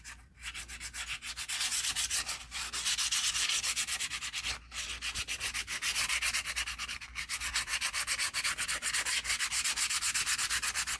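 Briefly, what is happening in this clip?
A nail file rubbed rapidly back and forth over a glossy white card strip, buffing off the shine so the surface will take glue. The scratching goes on in runs with brief pauses.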